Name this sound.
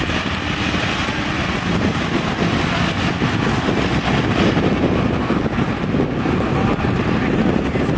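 fire truck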